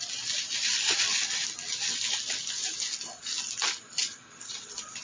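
Plastic bubble wrap crinkling and rustling as it is pulled off a small box by hand, with many sharp crackles and one louder crack about three and a half seconds in.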